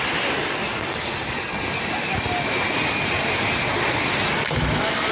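Steady rush of water from a river pool, with a loud splash about four and a half seconds in as a child jumps into the water. Faint children's shouts come through now and then.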